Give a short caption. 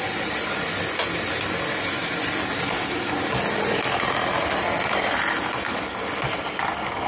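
O gauge (7mm) model tank locomotive and its coaches running past on the layout: a steady hiss, with wheels clicking and ticking over rail joints and pointwork.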